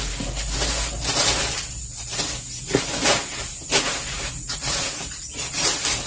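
Irregular light knocks with rustling, a few each second or so, as pieces of leftover wooden building timber are handled and set down.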